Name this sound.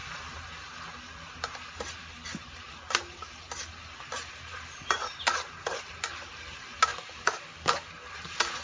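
wok stirring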